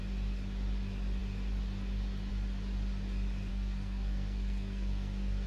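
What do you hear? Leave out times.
A steady low machine hum that holds level throughout.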